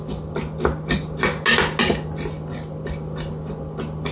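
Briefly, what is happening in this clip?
Wooden spatula stirring vegetables in the stainless steel inner pot of an Instant Pot, with a string of light clicks and scrapes against the pot.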